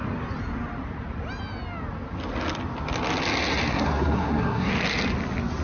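Hungry stray kittens meowing to beg for food: a quick run of short meows that rise and fall in pitch about a second in, then two louder cries around the middle and near the end. A steady low rumble runs underneath.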